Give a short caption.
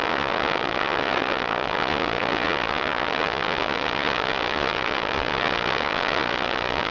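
Turkey fryer oil fire: burning cooking oil flaring and spattering in a steady, crackling rush.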